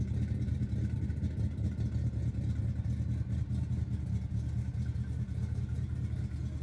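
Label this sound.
truck engine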